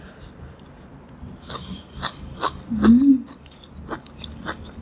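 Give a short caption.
Close-miked eating: a metal spoon and fork clink and scrape against a ceramic bowl again and again, with chewing of rice and kimchi stew between the clinks.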